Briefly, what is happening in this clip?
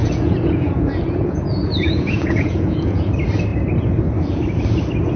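Small birds chirping in short, scattered calls over a steady low background rumble.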